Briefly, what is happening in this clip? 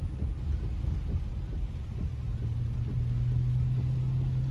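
Car driving on a rain-wet road, heard from inside the cabin: a steady low rumble of engine and tyres with a hiss of wet pavement.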